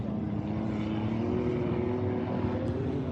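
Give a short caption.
Several figure-8 race cars running around a dirt track, their engines revving up and down with overlapping, rising and falling pitches.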